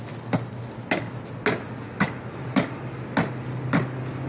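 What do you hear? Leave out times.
Sneakers landing on concrete steps during two-footed squat jumps up a staircase.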